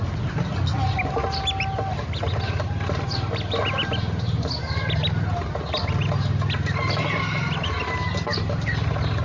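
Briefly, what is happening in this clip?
Ducklings peeping in short calls while their bills tap and peck at seed feed in a stainless steel bowl, making many quick clicks, over a steady low rumble.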